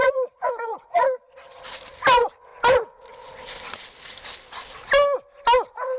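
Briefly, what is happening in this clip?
Hound barking treed at the base of a tree.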